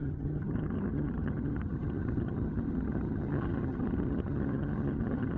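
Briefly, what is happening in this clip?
Polaris RZR side-by-side's engine running under way, its pitch rising and falling with the throttle over a steady driving rumble.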